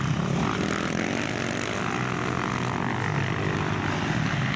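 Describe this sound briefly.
Motocross bike engines revving hard, their pitch rising and falling as the riders accelerate, shift and back off around the dirt track, with more than one bike running at once.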